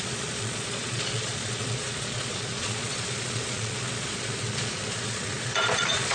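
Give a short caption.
Masala paste and raw chicken pieces sizzling in oil in a nonstick pan.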